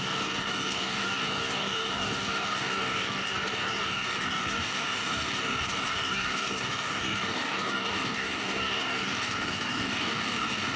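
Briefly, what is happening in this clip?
Dirt bike engine running at a steady pitch, over a constant hiss.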